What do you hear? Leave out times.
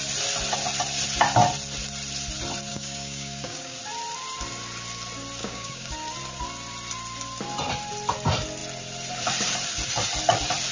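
Sliced onion and garlic sizzling in hot oil in a stainless-steel saucepan, stirred with a wooden spoon that scrapes and taps against the pan.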